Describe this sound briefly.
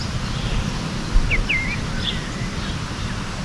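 Songbirds chirping, many short scattered calls, over a steady low outdoor rumble.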